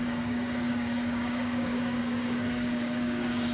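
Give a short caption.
A motor running steadily with a clear hum.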